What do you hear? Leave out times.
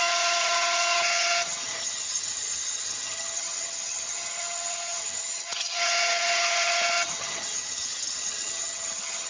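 Table saw on a combination woodworking machine making a series of rip cuts through hardwood boards.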